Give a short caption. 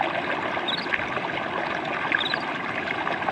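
Gently trickling, babbling stream water, a steady unbroken splashing.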